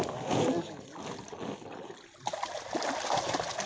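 Shallow lake water sloshing and splashing as men wade and gather in a wet cast net, with voices talking at times.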